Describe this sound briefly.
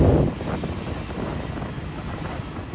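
Jet engines of a Boeing 787 Dreamliner taxiing at low thrust: a steady rushing hum with a faint high whine, and a few louder low surges along the way.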